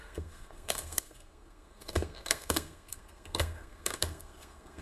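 Kitchen knife cutting through a John Dory's bones and spines and knocking against a plastic cutting board: about eight sharp clicks and knocks, irregularly spaced.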